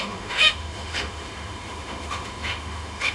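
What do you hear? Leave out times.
Finches calling.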